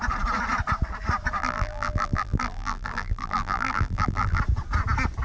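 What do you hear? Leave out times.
A flock of young domestic ducks calling continuously as they walk away, many short calls overlapping into a steady chatter.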